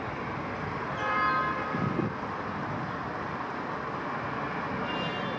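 Steady city background noise, with a short horn-like toot with several overtones about a second in and a fainter high tone near the end.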